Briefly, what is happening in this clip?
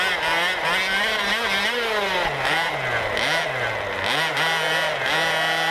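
Two-stroke petrol engine of a large-scale FG Baja 4WD RC buggy running hard, its pitch rising and falling over and over as the throttle is blipped and held while the buggy drives.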